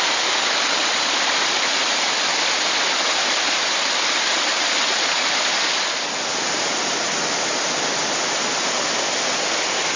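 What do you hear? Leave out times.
Small waterfalls pouring over rock ledges: a loud, steady rush of falling water.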